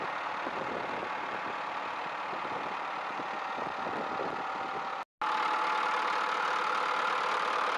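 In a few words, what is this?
tractor engine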